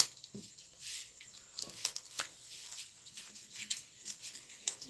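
Paper strips being handled: irregular short rustles and light taps as the strips are picked up from a table and put up on a wall, over a faint steady hum.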